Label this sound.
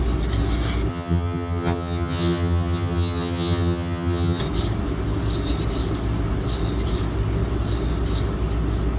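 knife sharpening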